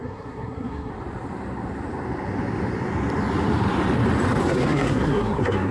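Autocar WX64 side-loader garbage truck driving past, its engine and tyres growing steadily louder as it approaches, loudest about three and a half to four and a half seconds in, then easing a little as it moves away.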